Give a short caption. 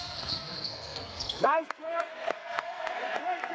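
Basketball bouncing and knocking on a gymnasium's hardwood floor during a game, amid continuous shouting and chatter from players and spectators.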